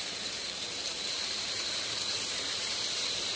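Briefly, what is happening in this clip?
Masala-coated rohu fish pieces and onions sizzling steadily in oil in a kadai on a low flame. The metal spatula gives a couple of light clicks against the pan.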